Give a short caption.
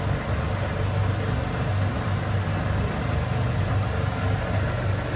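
Hands squishing and massaging raw chicken pieces in a vinegar and soy sauce marinade, over a steady low hum from a kitchen appliance.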